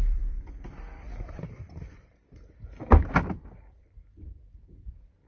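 Someone getting out of a car: clicks and handling rumble from a phone being moved, then a car door thumps about two and a half seconds in, followed by softer rustling and a click near the end.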